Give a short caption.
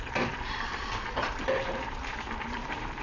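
Instant ramyeon noodles and broth boiling in a small stainless steel pot, a steady bubbling hiss. A few sharp clinks of a metal utensil against the pot cut through it.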